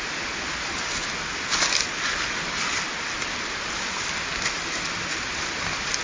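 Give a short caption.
Riverbank water flowing as a steady rush.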